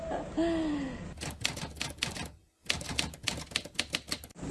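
A spoon clinking rapidly against a cup as a drink is stirred, in two quick runs separated by a short break.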